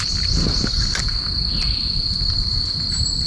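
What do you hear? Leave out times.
Insects trilling steadily at one high pitch.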